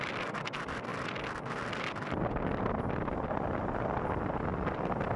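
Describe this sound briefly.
Wind rushing past a moving car with tyre and road noise, buffeting the microphone.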